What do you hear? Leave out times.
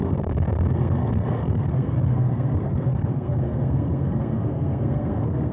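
Supercharged 6.2-litre LT4 V8 of a 2021 Camaro ZL1 1LE driven hard on a race track, its pitch climbing under acceleration and dropping several times as the driver lifts, brakes and shifts for corners.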